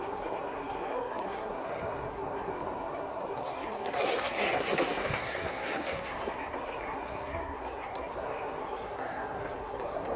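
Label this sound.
duck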